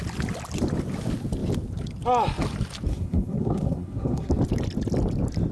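Shallow seawater sloshing and splashing around wading boots and a plastic bucket as razorfish are dug for, in a run of small irregular splashes.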